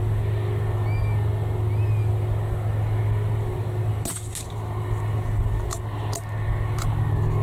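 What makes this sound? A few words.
rifle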